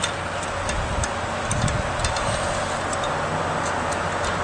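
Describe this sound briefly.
Small, sharp metallic clicks and ticks, scattered and irregular, as a slim tool probes inside a compressed valve spring retainer on a DOHC 2.0 cylinder head to pick out a valve keeper.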